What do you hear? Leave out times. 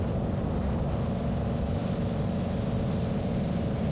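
Cammed LS3 V8 of a Holden Commodore droning at a steady cruise.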